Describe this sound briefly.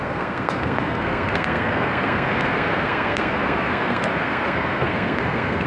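Campfire flaring up.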